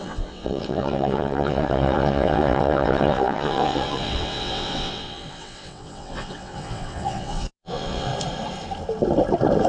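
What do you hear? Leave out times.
Scuba diver breathing through a regulator underwater.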